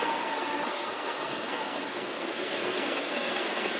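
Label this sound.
freight train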